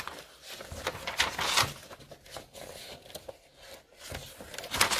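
Pages of a picture book being turned and handled: paper rustling and flapping in several short rustles, the loudest near the end.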